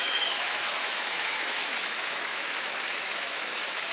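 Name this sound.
applause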